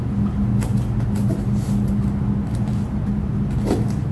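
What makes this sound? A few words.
kick on board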